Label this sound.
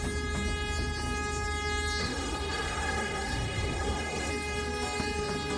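train horn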